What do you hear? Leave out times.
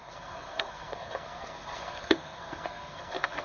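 Kitchen rolls being put away into a motorhome's overhead locker.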